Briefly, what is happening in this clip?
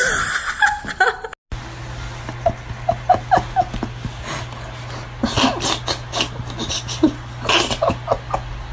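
A person laughing in short bursts, over a steady low hum.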